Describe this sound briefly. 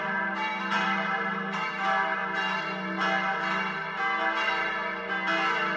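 Full peal of a village church's four swinging bells, tuned e' g' a' c'', ringing together.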